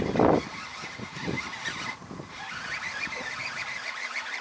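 Steady wind and water hiss on an open boat, with one dull thump about half a second in.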